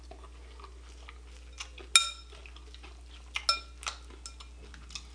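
Spoon clinking against a clear glass bowl of cereal and milk. A sharp ringing clink comes about two seconds in, and a few lighter clinks follow around three and a half to four seconds in, with faint chewing between them.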